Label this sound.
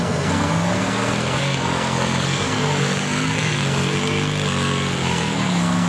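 truck engine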